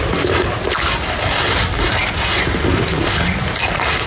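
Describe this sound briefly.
Fresh snow scraped up by hand and bitten, crunching between the teeth: scattered sharp crunches and scraping.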